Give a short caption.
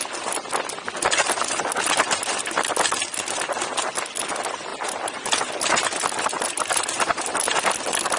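Mountain bike rolling over a stony dirt track: tyres crunching on gravel and the frame and camera mount rattling in a dense, steady stream of clicks.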